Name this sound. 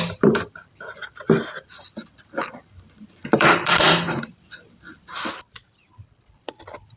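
drill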